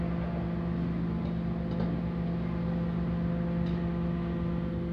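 Steady drone of a commercial wok range, its gas burner and extraction fan running, with a few faint clinks as a metal ladle stirs food in the wok.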